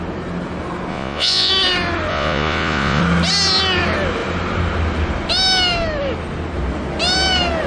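Tabby kitten meowing four times, about two seconds apart, each call arching up and then falling in pitch. These are complaining cries at a plush doll being pushed onto its pillow.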